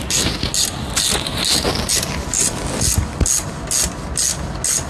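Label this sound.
ratchet wrench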